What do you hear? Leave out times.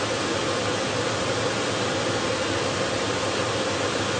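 Thick chili sambal frying and bubbling in oil in a metal wok, a steady sizzle, with a few sharp clacks of a metal spatula against the pan as it is stirred.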